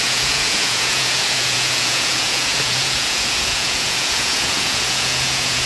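Steady, even hiss of a waterfall, water falling down a rock face.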